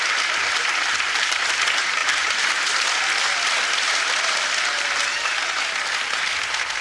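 Large studio audience applauding steadily, a dense clapping that holds through the whole stretch.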